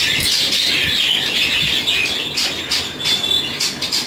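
Birds chirping and chattering in the background, with a few light clicks in the second half.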